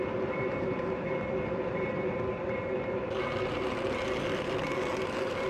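O gauge electric toy trains running on the layout's track: a steady rumble of wheels on rail with a constant motor hum. The sound turns suddenly brighter a little past three seconds in.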